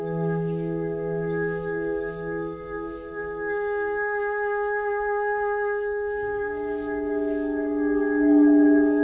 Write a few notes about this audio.
im konzertraum des improvisationsmekka der domstadt - hier ausschnitt aus einer trioimprovisation mit dem irischen gitarristen O' Leary, soundmap nrw: social ambiences/ listen to the people - in & outdoor nearfield recordings